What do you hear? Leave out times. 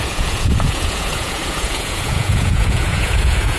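A mountain stream rushing steadily.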